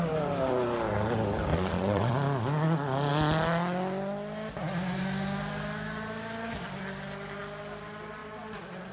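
Ford Fiesta WRC rally car's turbocharged four-cylinder engine driven hard past at close range, revs rising and falling, loudest about three and a half seconds in, then its note dropping and fading as it drives away.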